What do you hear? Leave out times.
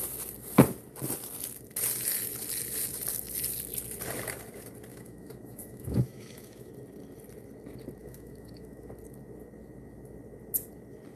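Irregular handling noises of a lunch container and its packaging: scrapes, crinkling rustles and light knocks.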